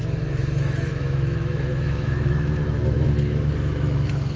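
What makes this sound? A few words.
vehicle engine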